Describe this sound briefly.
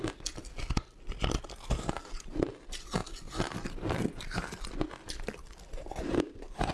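Close-miked crunching of hard ice being bitten and chewed, dense rapid crunches.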